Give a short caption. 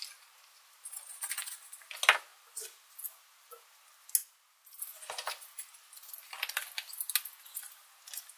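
Small metallic clicks, taps and scrapes as the tool of a Victorinox Swiss Army knife works thin wire wrapped around wooden blocks, twisting it tight.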